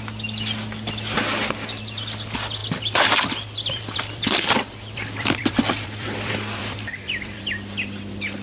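Metal garden trowel scraping and scooping through a hypertufa mix of Portland cement, perlite, peat moss and sand in a plastic tub, in irregular strokes. Small birds chirp now and then, and a low steady hum in the background cuts off near the end.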